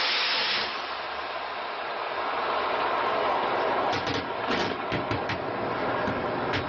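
Naval gunfire aimed at a small boat: a loud blast at the start, then from about four seconds in a string of sharp, irregular gunshots over a steady rushing background.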